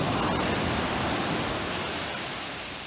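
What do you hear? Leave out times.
Storm surf breaking on a sandy beach.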